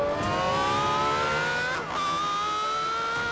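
Aston Martin Valkyrie's Cosworth-built naturally aspirated 6.5-litre V12 accelerating hard, its high-pitched note climbing steadily. About one and a half seconds in, the pitch drops briefly at an upshift and then climbs again.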